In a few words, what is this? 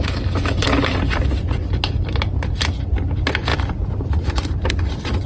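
paper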